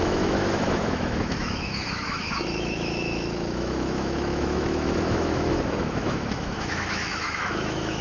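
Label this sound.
go-kart engine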